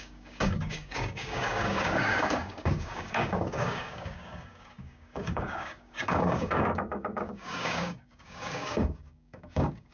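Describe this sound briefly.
Timber boards being slid and pushed across a wooden shelf frame: wood scraping and rubbing on wood, with several sharp knocks as the boards are shifted into place.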